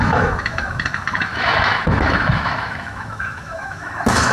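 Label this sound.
fireworks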